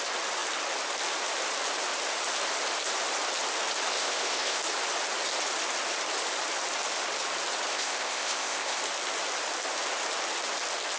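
Steady rain falling: an even hiss full of small drop ticks.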